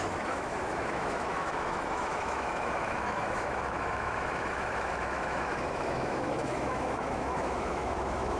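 Steady running noise of a motor vehicle, an even rumble and hiss that holds at one level throughout, with a short click just after the start.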